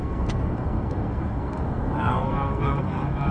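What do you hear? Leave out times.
Steady road noise inside a moving car's cabin, a low rumble.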